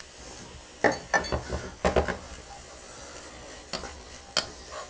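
Wooden spoon stirring in a metal cooking pot, knocking and scraping against it: a quick cluster of knocks about a second in, then two single knocks near the end.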